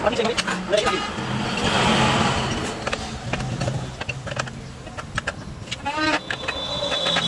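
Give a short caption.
Road traffic passing, with several short vehicle horn toots.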